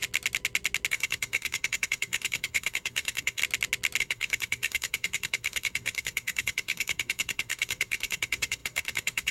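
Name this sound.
LEGO bricks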